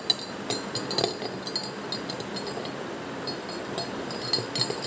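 Metal spoon clinking against the inside of a glass tumbler while stirring sugar into water to dissolve it, in quick irregular taps that thin out in the middle and pick up again near the end.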